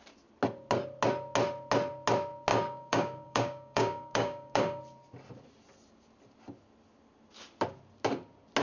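A mallet striking the end of an octagonal western red cedar blank to seat it on a wood lathe's drive centre. A quick run of about a dozen even blows, roughly three a second, with a ringing tone beneath them. After a pause of a couple of seconds a second run of blows begins near the end.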